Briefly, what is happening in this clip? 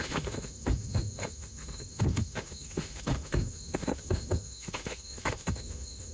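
Pieces of split hardwood firewood knocking and clunking as they are tossed by hand into a wheelbarrow, in irregular sharp knocks with short pauses between.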